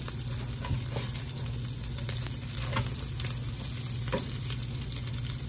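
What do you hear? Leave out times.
Sandwiches sizzling steadily as they fry in butter in a skillet.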